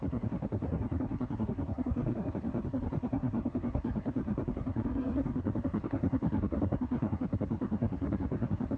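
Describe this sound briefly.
An engine running steadily at an even speed, with no change in pitch or loudness.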